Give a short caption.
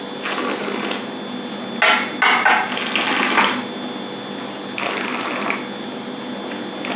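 Wet mouth sounds of a taster holding and swishing a mouthful of spirit.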